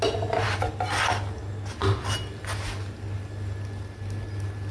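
A spatula scraping and rubbing against a dosa tawa while a shawarma flatbread is turned and pressed on it, with a sharp tap on the pan about two seconds in, over a steady low hum.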